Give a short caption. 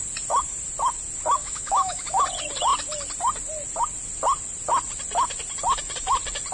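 White-breasted waterhen call played on a lure speaker.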